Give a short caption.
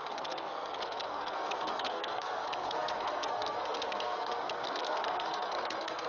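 Garden-railway model freight train rolling past on its track: a steady rumbling whirr of wheels on rail with a rapid, irregular stream of clicks as the cars run over the track and points.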